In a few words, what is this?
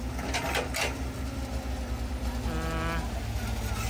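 excavator engine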